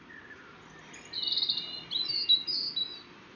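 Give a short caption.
Common swifts screaming in flight: two bouts of shrill, buzzy, high-pitched screams.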